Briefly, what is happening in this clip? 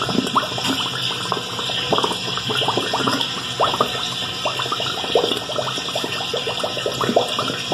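Water gurgling and bubbling down a floor drain's sewer pipe, with many short bubbling pops: the drain, just unclogged, is taking the water away.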